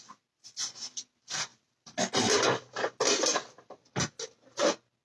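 Kitchen utensils and cookware being handled and moved about on the counter: a run of irregular knocks, clatters and scrapes, busiest in the middle.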